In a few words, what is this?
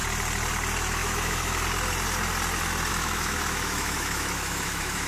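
tractor engine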